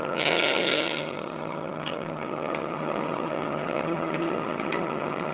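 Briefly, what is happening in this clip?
O-gauge three-rail model train rolling past on its track.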